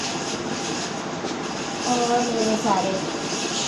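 A steady rushing background noise, with a woman's voice making a short utterance about one and a half seconds in.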